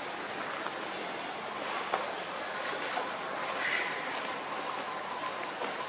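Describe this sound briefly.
Steady high-pitched chorus of insects, with faint scattered clicks.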